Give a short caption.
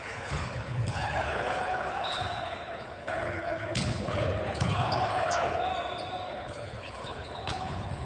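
Volleyball play in a gym: players calling and shouting to each other, with sharp knocks of the volleyball being hit and bouncing on the hardwood court, echoing in the large hall.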